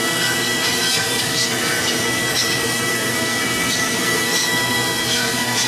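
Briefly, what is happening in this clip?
Marvel 15A9 automatic horizontal band saw running: a steady machine hum of several held tones.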